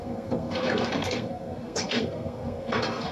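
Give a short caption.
Kitchen handling sounds: a few brief knocks and rustles.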